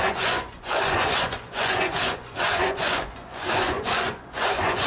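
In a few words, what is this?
handsaw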